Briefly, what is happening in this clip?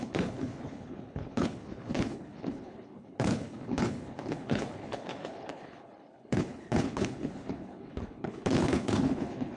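Fireworks exploding.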